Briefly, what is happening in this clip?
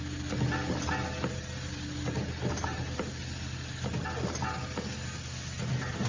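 Automatic vial filling and capping machine running: a steady hum with constant clicking and rattling of small plastic parts.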